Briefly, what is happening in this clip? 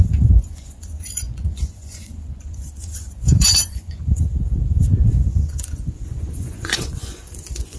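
Light metallic clinks and rattles of steel brake caliper retaining clips being worked off by hand.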